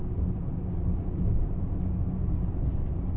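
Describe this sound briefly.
Onboard running sound of an Isuzu Erga PDG-LV234L2 city bus under way: a steady diesel engine drone with the air conditioning running.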